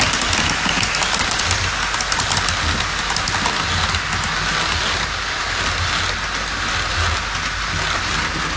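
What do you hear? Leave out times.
HO scale model train rolling along KATO Unitrack, its wheels clicking rapidly on the rails.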